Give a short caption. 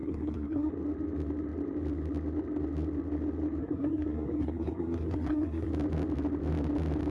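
Steady wind and road rumble picked up by a rear-facing camera mounted on a bicycle moving at speed. A constant low hum runs through it, with frequent small rattling clicks.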